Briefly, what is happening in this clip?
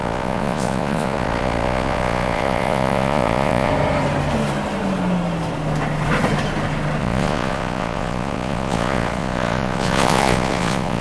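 Scania OmniLink CL94UB city bus heard from inside the passenger cabin while driving: a steady engine drone over road noise, its pitch stepping down and back up a few times as the bus changes speed.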